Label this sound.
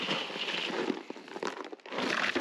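crunching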